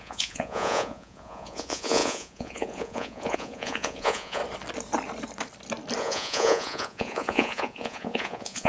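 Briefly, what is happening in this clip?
Close-miked chewing and biting of soft skewered Korean fish cake (eomuk), with wet mouth sounds.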